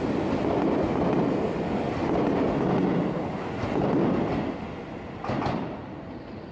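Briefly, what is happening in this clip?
Seibu 40000-series electric train pulling away from the platform, its motor whine rising in pitch as it picks up speed.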